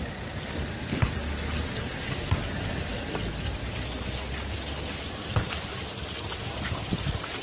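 Steady outdoor background noise with a low rumble, broken by three sharp knocks, the loudest about two seconds in, and a few fainter ticks.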